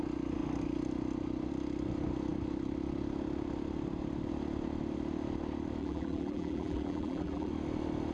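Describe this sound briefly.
Honda XLR250 enduro motorcycle's single-cylinder four-stroke engine running under way.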